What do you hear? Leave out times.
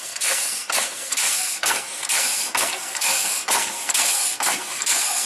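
Home-made twin-cylinder compressed-air locomotive running in reverse.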